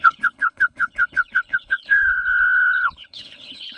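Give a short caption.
A high whistle over the constant peeping of a flock of young chicks.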